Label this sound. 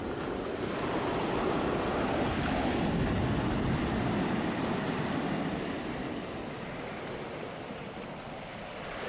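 ocean waves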